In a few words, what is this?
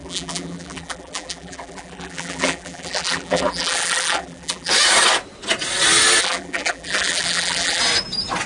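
impact driver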